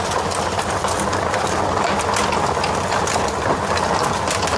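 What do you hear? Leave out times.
Fire crackling: a steady rushing hiss with scattered sharp pops and snaps, a few louder ones standing out.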